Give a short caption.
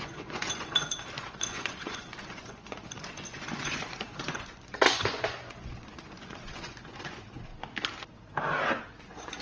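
Frozen sliced pepper and vegetable pieces tipped from a plastic bag, clattering and clinking into a glass bowl, with the bag crinkling and a few louder clacks.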